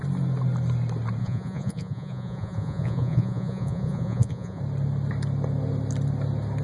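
A steady low motor hum with scattered faint clicks.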